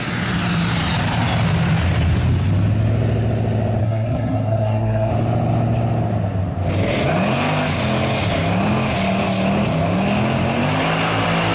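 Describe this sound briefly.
Plymouth muscle car's V8 engine running at low revs, its pitch rising and falling now and then.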